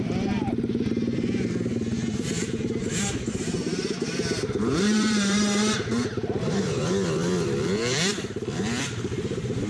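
Small four-stroke peewee dirt bike engine running hard, its revs rising and falling again and again as the bike is ridden.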